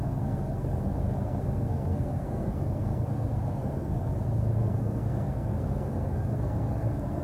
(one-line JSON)
{"title": "Crescent Heights, Calgary, AB, Canada - thing that was on a wall", "date": "2015-12-08 03:40:00", "description": "In the desperate search for things that buzzed or created its own ambient noise, I found a weird box on a wall. Annnnd this was the weird box. I used a glove as a wind sock but I think it worked pretty okay\nZoom H4N Recorder", "latitude": "51.05", "longitude": "-114.05", "altitude": "1051", "timezone": "America/Edmonton"}